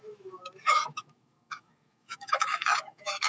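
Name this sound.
balloon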